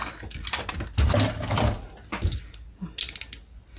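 A plastic snap-off box cutter being handled: scattered clicks and knocks, then a quick run of sharp ratcheting clicks just past three seconds in as its blade is slid out.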